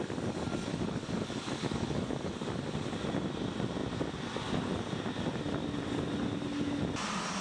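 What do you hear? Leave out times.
Jet airliner engines in three edited shots.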